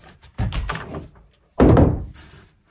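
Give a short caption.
Tool and lumber handling on a plywood floor.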